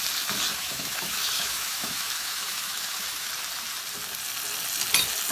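Chopped onion and tomato sizzling in oil in a black wok, with a spatula stirring and pressing the mixture in repeated strokes to mash the salted tomatoes down into a masala. One sharp click near the end.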